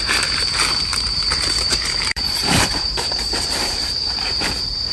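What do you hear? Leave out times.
A steady, high-pitched insect drone.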